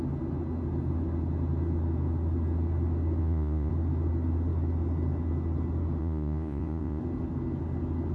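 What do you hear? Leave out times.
Cabin noise of a Boeing 737-900ER climbing after takeoff, from a window seat by the wing: a steady, loud low rumble from the CFM56-7B engines and airflow, with a thin steady whine above it.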